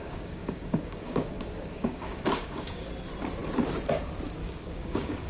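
Scissors cutting open the seal of a cardboard box: scattered crinkles, scrapes and clicks, with two sharper snaps about two and three and a half seconds in.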